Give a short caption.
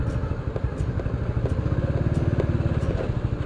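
Honda Biz's small single-cylinder four-stroke engine running steadily under way, with a few light rattles.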